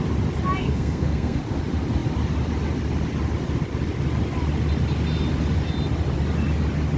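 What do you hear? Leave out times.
Steady low outdoor rumble of wind on the microphone and distant traffic, with faint voices in the background.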